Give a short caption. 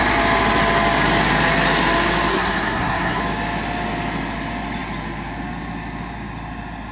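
Massey Ferguson 385 tractor's four-cylinder diesel engine working under load as it pulls a laser land leveller through loose soil.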